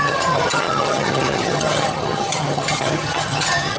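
Flat noodles sizzling on a hot iron griddle as steel spatulas stir and scrape them, with sharp clicks of metal on the plate, loudest near the end. A high tone falls slowly in pitch over the first second and a half.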